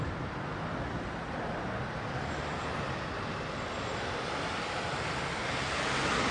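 Steady traffic noise from a jammed road with a Mercedes-Benz Sprinter minibus engine running close by; the noise swells around five and a half seconds in as the minibus drives past.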